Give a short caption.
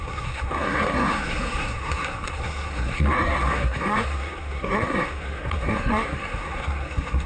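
85cc two-stroke KTM dirt bike engine revving up and down as it rides a tight woods trail, pitch rising and falling with each throttle change and wind on the microphone.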